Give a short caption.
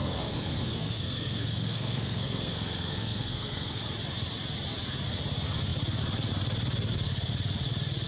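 Steady high-pitched insect drone.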